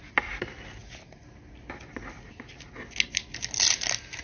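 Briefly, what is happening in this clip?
A silver foil trading-card pack being torn open by hand: a run of crinkles and short tearing rips.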